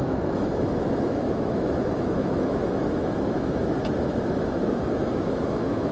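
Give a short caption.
Steady rushing of fast river water and surf over rocks, mixed with wind on the microphone.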